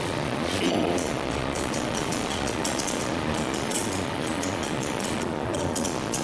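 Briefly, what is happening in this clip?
Grooming shears snipping a Shih Tzu's long coat in quick runs of crisp metallic clicks, with a few louder knocks between the runs.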